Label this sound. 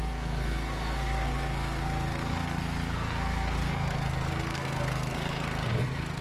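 lawn roller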